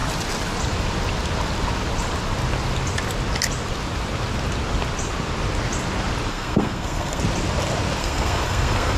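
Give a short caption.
Steady rain falling.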